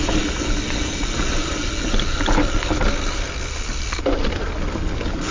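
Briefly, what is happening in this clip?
Schwinn Axum mountain bike ridden over a dirt singletrack trail: steady tyre and trail noise with low rumble, and many small clicks and rattles from the bike.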